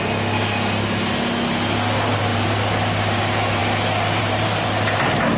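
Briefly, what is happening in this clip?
Caterpillar 345B L hydraulic excavator's diesel engine running steadily as the machine works, its note shifting as it digs and swings to load the dump truck. The Cat 740 articulated dump truck's engine runs alongside it.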